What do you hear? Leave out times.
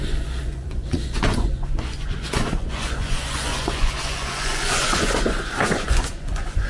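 Utility knife slicing through boat shrink-wrap plastic: irregular snaps and knocks from the stiff film.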